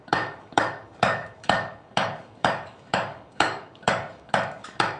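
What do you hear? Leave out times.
Mallet driving a chisel into limestone.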